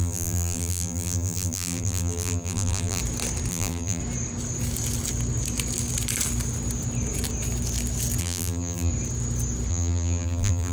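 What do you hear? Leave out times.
Insects trilling steadily: a high, rapidly pulsing note that never stops.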